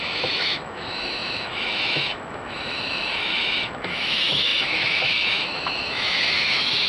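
Barn owl hissing: breathy hisses in bursts of about a second with short breaks, running together into a near-continuous, slightly louder hiss from about halfway through.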